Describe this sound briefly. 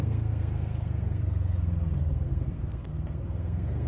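Side-by-side UTV engine running as it drives slowly down a steep dirt trail.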